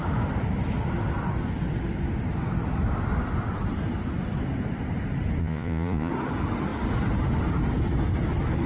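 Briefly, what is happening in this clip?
Steady low rumble of airport and road traffic.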